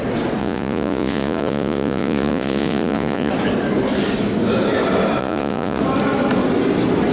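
Many people talking at once in a large hall, an indistinct crowd chatter with a few faint taps mixed in. The chatter grows a little louder about halfway through.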